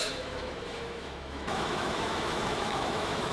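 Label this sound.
wok stir-frying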